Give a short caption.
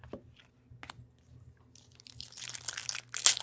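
Wrapper of a 2014/15 SPX hockey card pack being torn open and crinkled. A few light ticks and rustles come first.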